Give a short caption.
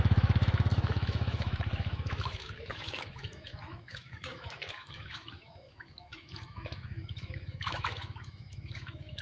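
Water splashing and dripping in a shallow tank crowded with frogs, small drips and splashes throughout.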